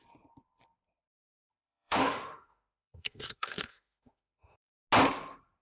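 Two shots from a scoped Marlin 336 lever-action rifle in .30-30 Winchester, about three seconds apart, each ending in a short echo. Between them come a few quick metallic clacks as the lever is worked to eject the spent case and chamber the next round.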